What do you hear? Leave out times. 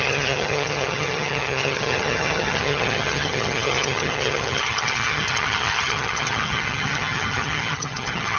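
Street traffic: motor vehicles running by.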